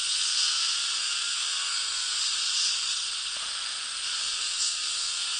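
Steady high hiss of dental air and water spray and suction while a high-speed handpiece's diamond bur cuts through the contact area between two molars.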